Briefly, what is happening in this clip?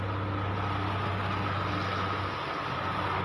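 Caterpillar 320D hydraulic excavator's diesel engine running steadily as the machine loads soil into a dump truck, with a few sharp knocks of soil and clods striking the truck bed.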